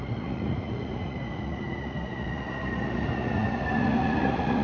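E231 series electric commuter train pulling out of the platform. Its traction motors whine, rising in pitch and growing louder as it gathers speed, over the rumble of the wheels on the rails.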